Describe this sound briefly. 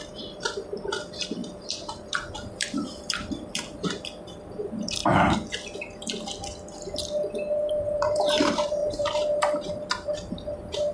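Close-up eating of pani puri: crisp puris cracking, wet chewing and slurping of the spiced water, in many small clicks and squishes.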